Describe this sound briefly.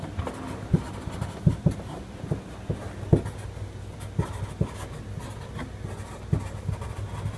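Handwriting on sticky notes stuck to a door: irregular light taps and scratches of the pen, over a steady low hum.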